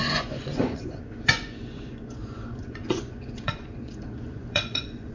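Metal spoons clinking and scraping against ceramic bowls and plates while eating, with about four sharp clinks spread over a few seconds. The loudest clink comes about a second in.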